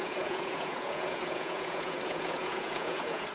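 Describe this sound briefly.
Electric motor and gears of a Tamiya CC-01 radio-controlled crawler whining as it climbs over wet rocks, over the rush of a flowing stream.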